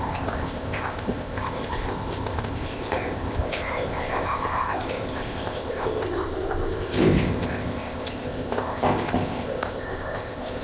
Rue de la Légion dHonneur, Saint-Denis, France - Opposite Legion dhonneur Bus Stop
This recording is one of a series of recording, mapping the changing soundscape around St Denis (Recorded with the on-board microphones of a Tascam DR-40).